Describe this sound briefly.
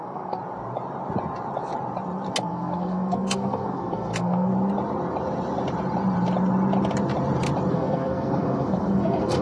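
Dump truck engine and road noise while driving, steady with a low hum.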